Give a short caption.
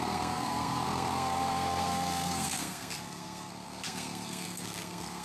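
Petrol brush cutter running as its metal blade cuts dense grass, the engine mostly held at a steady speed with a couple of brief dips.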